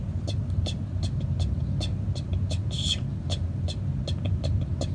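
Steady low rumble of background noise, with scattered faint light clicks from a plastic cassette case being held and shifted in the hand, and a short hiss about three seconds in.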